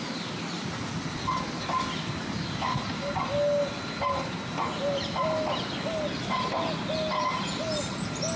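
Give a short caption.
Eurasian hoopoe calling.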